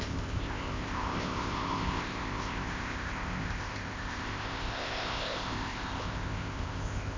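Road traffic on a city street: a steady rumble and hiss that swells through the middle as a vehicle goes by.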